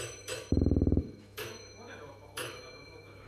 Ligovsky Ave, St Petersburg, Russia - Sound Museum - part 2 (Theremin)
Binaural recordings. I suggest to listen with headphones and to turn up the volume.
It's the Museum of Sound, placed in St. Peterburg. Here, me playing the Thereming by Moog!
Recordings made with a Tascam DR-05 / by Lorenzo Minneci
Sankt-Peterburg, Russia, 25 July